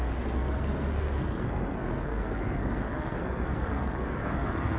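Steady low rumble and hiss of outdoor ambience, with no distinct events.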